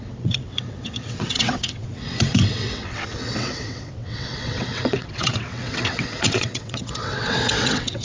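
Light clicks and clinks of small 1:64 die-cast metal toy cars being handled, set down and picked up from a pile, with a few scattered knocks; the sharpest comes about two and a half seconds in.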